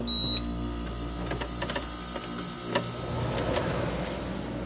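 Portable dehumidifier starting up: a short high beep from its control panel right at the start, then its fan and compressor running with a steady hum, with a couple of sharp clicks partway through.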